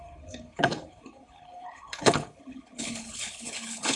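Three sharp knocks about a second and a half apart, with a brief hissing rush of noise just before the last one.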